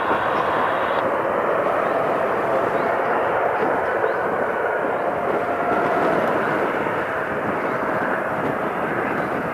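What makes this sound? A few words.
jet airliner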